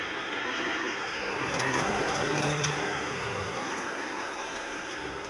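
Four-engined Airbus A380 jet airliner passing overhead in flight, a steady rushing jet noise that swells a little toward the middle. Two sharp ticks come a little past the middle.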